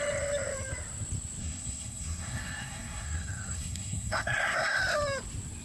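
Rooster crowing twice: one crow trails off about half a second in, and a second, louder crow comes about four seconds in and falls in pitch at its end.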